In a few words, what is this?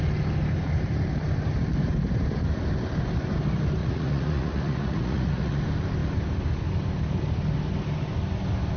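road traffic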